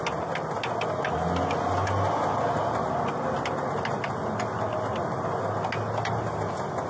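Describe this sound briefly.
Steady low background rumble with scattered, irregular light clicks.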